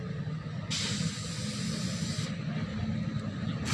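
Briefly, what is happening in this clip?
A steady low motor hum, like an engine running nearby, with two bursts of hissing noise.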